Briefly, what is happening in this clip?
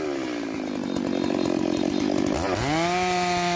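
STIHL MS 382 two-stroke chainsaw cutting through logs, its engine running at full throttle with the pitch dipping and recovering again and again as the chain loads in the wood.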